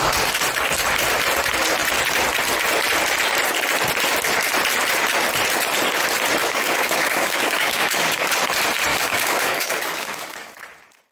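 Audience clapping steadily, fading away near the end.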